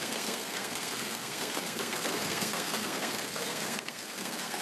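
Hail and heavy rain pelting the pavement and parked cars: a dense, steady patter of countless small impacts.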